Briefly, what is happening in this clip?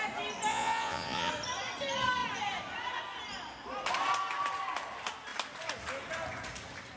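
Basketball bouncing on a hardwood gym floor during play, with voices calling out, all echoing in a large gym.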